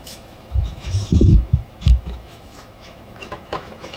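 Handling noise: a few dull low bumps about a second in, then faint small clicks as a guitar pick works along the edge of the monitor's plastic back shell.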